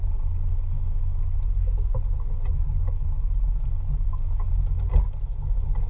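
Boat engines idling with a steady low rumble, with scattered small knocks and a single sharp thump about five seconds in.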